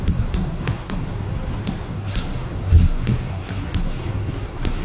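Light, irregular clicking of a computer mouse and keyboard, a click every second or so, with one duller thump about three seconds in.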